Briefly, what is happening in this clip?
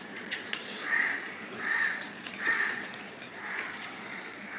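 Close-miked eating sounds: chewing and lip-smacking on a mouthful of rice and chicken curry.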